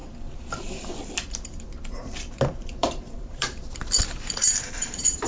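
Small metal clicks and light jingling of a quick-detach sling swivel and web-sling hardware as the swivel is worked off the old web sling, with a brief cluster of metallic jingles about four and a half seconds in.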